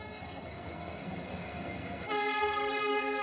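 Locomotive horn sounding one blast of a little over a second, about two-thirds of the way in, over the steady rumble of an Indian Railways train rolling slowly past along the platform.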